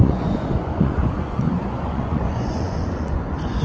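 Wind buffeting the microphone: a low, uneven rumble, strongest at the very start and then steadier.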